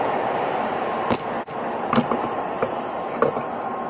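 Bullet-train station platform ambience: a steady rushing noise left by a train that has just passed, easing off, broken by an abrupt cut about one and a half seconds in. Then quieter platform background with a few light clicks and a faint steady tone.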